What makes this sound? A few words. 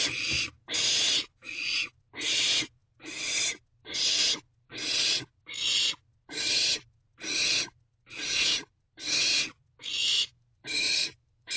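barn owlet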